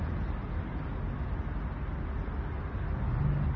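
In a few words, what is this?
background noise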